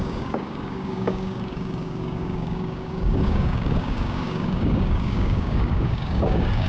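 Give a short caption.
Wind buffeting the microphone in uneven gusts.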